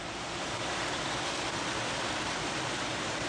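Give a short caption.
Heavy rain and wind of a tropical storm.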